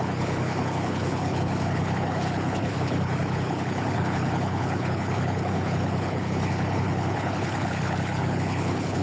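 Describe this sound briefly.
Old diesel farm tractor engine running steadily as the tractor is driven slowly along a dirt track, heard from the driver's seat, with no change in engine speed.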